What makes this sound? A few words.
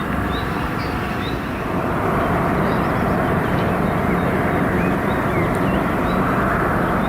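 bird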